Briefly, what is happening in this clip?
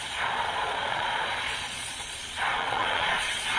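Instant Pot pressure cooker's release valve venting steam in a steady hiss during a quick release, the pressure being dumped from the pot.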